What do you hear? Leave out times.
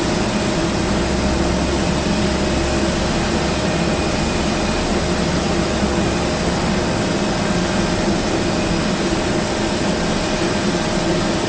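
Steady jet aircraft noise, engines and rushing air, with a constant hum and a few fixed tones.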